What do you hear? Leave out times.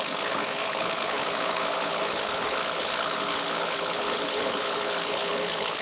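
Cordless drill boring a long bit up through a wooden joist, running steadily in several long runs broken by short pauses.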